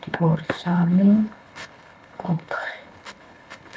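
A woman speaking softly in Georgian. Her phrase trails off about one and a half seconds in, and a short utterance follows near the three-second mark.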